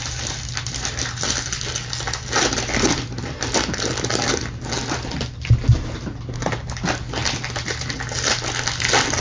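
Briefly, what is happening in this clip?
Clear plastic shrink wrap being torn off and crumpled from boxes of trading cards, crinkling continuously with scattered sharp crackles and a few knocks as the boxes are handled. A faint steady hum runs underneath.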